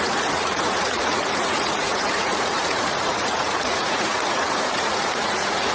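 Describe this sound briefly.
Steady rain falling: a dense, even hiss of countless drops that keeps the same strength throughout.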